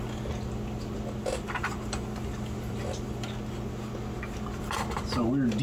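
A few light clicks and taps of tools being handled on a workbench over a steady low hum, with a sharper click near the end.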